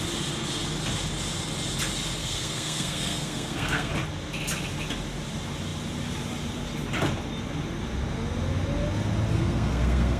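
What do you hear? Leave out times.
City bus running: a low engine rumble swells as it gathers speed.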